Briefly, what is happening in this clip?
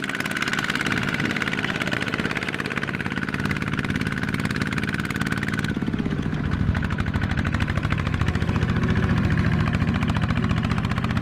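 Single-cylinder diesel engine of a two-wheel walking tractor chugging steadily under load as it pulls a loaded trailer through a muddy field.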